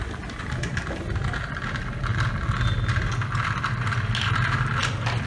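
Battery-powered Thomas & Friends toy train engine whirring steadily as its small electric motor drives it along plastic track, a bit stronger from about two seconds in, with small plastic clicks.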